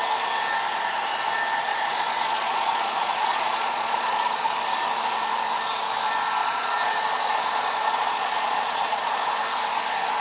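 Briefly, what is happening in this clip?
Electric heat gun running on low, a steady blowing hiss with a faint motor hum, passed over freshly poured epoxy resin to burst surface bubbles.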